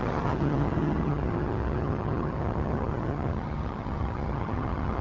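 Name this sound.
traffic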